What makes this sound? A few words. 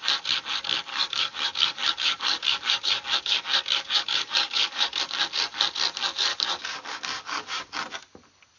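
hand saw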